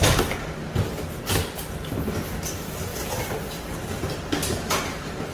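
A cardboard box being opened: a knife slitting the tape along the top, and the cardboard flaps creaking and scraping as they are pulled open, in a few short rasps.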